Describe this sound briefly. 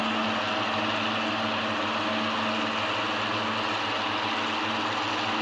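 Diesel engine of NSWGR power car DP 101 idling steadily, a constant low hum with a hiss over it.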